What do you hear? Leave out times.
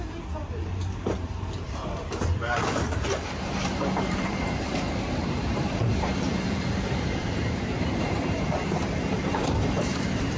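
Aircraft boarding ambience: a steady low hum of cabin air and ventilation, with other passengers' voices and a few sharp knocks.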